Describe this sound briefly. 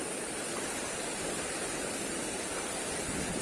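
Fast river current rushing and churning white just below a barrage, a steady water roar, with wind gusting on the microphone.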